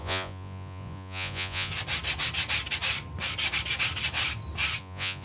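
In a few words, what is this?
sanding block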